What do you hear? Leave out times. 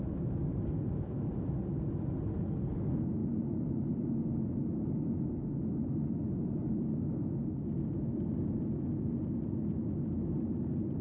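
Steady roar inside the cabin of a Boeing 737-800 in flight: engine and airflow noise, heaviest in the low range and unchanging throughout.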